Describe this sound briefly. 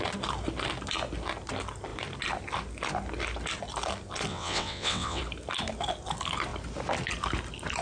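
Chewing mouthfuls of crispy fried chicken, an irregular run of sharp crunches and mouth clicks.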